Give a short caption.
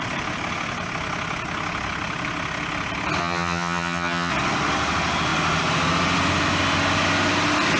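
Cummins 8.3 inline-six turbo diesel idling steadily, heard up close in the engine bay, sold as a good running engine.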